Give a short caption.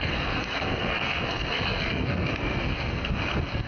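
Steady rush of water on a water coaster slide, with wind buffeting the microphone.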